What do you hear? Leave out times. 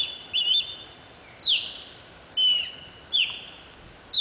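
Osprey calling.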